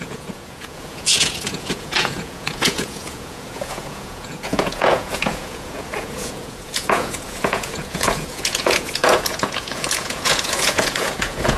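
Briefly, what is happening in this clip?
Clear plastic bag around a camera lens crinkling and rustling as it is handled and unwrapped, with scattered sharp clicks and taps from the cardboard box and packaging.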